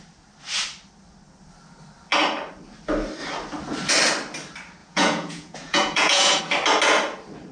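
Hand wrench working tight, sticking nuts: a series of irregular metallic clicks and clanks, a few early on and then a quick run of them over the last three seconds.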